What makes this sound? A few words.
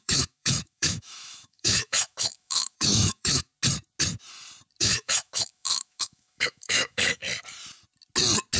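human voice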